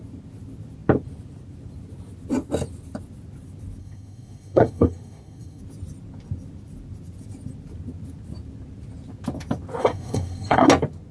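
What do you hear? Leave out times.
Cloth rubbing linseed oil into a wooden knife handle, with scattered knocks and clatters as the steel billhook is handled on a wooden workbench.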